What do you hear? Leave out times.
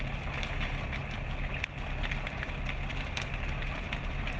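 Burning hay barn crackling and popping with many small sharp snaps, over the steady low drone of a fire truck's engine running.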